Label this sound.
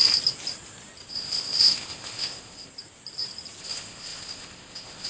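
insects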